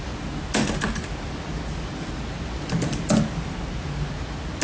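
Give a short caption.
Typing on an Acer Chromebook 514 laptop keyboard: soft key clicks in small scattered groups, a few keystrokes at a time with short pauses between.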